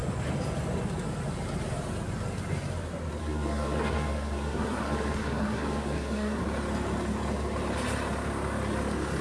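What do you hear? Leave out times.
City bus running, heard from inside the passenger cabin: a steady engine drone with road rumble.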